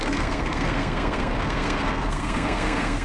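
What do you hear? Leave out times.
Steady wind buffeting the microphone during a downhill run, mixed with a constant rumble of movement.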